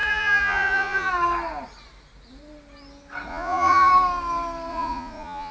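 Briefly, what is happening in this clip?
Two domestic cats yowling at each other in a standoff, the threat calls that come just before a fight.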